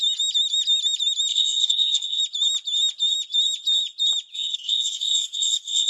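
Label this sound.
duckling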